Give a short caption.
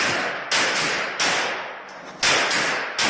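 Pistol fired in quick strings of shots, dozens in all, with short pauses between strings as the shooter moves between positions. Each shot rings on in a short echo off the enclosed range's walls.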